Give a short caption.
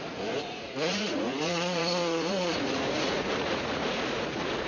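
Off-road motorcycle engine revving as it rides a dirt motocross track, its pitch climbing and dropping several times as the throttle is opened and closed.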